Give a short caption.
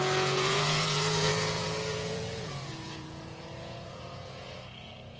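A muscle car and a sports car drag racing.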